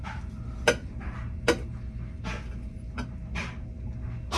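Irregular light clicks and taps, about ten of them, two sharper ones in the first half and a short rustle near the end, over a steady low rumble.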